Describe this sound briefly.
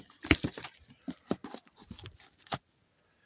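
A box cutter slitting fibre-reinforced packing tape on a cardboard box, with the tape tearing and the cardboard crackling in quick, scratchy strokes. The cutting comes in two spells.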